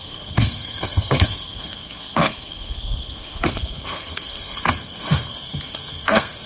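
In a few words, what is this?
insects, pole knocks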